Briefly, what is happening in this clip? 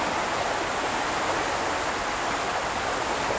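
A flooded creek swollen with storm runoff, its muddy water rushing and churning over riffles and around tree trunks in a steady, unbroken stream noise.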